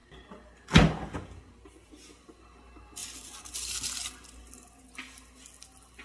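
A sharp knock about half a second in, then a thin plastic bag rustling for about a second as it is grabbed and pulled off a refrigerator shelf.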